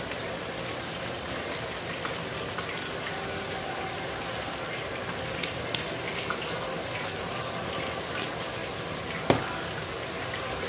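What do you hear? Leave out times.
Red buffalo-wing sauce sizzling and bubbling in a wok as a wooden spatula stirs it. A few sharp clicks break through.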